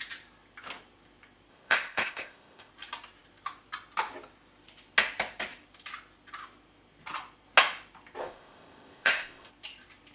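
Eggs being cracked into a mixing bowl: an irregular string of sharp taps and clicks, about one or two a second, as the shells are knocked against the bowl and handled.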